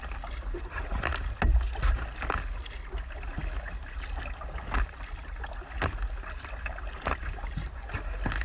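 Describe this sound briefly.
Kayak being paddled on calm water: paddle strokes dipping and splashing.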